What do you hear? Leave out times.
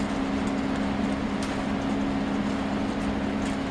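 Volvo B10BLE single-deck bus's rear-mounted six-cylinder diesel heard from inside the saloon while under way: a steady engine hum over road rumble.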